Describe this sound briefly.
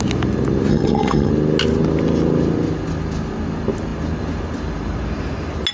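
A metal ladle clinking against a stainless steel pot while pieces of boiled meat on the bone are lifted out: a few sharp clinks.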